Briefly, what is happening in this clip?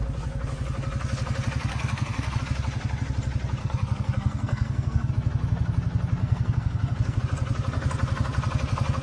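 Subaru Sambar kei truck's small engine running as it drives, heard inside the cab.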